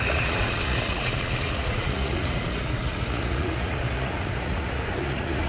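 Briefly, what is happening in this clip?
Battery-powered TrackMaster toy train engine running along plastic track, its small electric motor giving a steady hum.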